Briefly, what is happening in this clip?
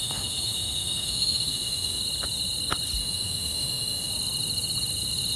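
Summer-night insect chorus, crickets and the like, a steady shrill trilling at two close pitches with a fast pulse, plus a few faint clicks.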